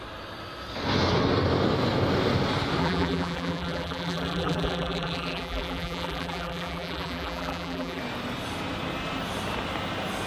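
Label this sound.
wheel loader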